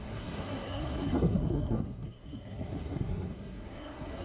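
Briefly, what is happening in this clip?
Boeing 747-400's jet engines running at taxi power as the airliner rolls slowly past.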